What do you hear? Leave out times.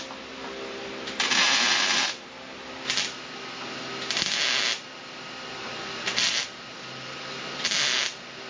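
Welder laying a few tack welds on a steel radiator core support.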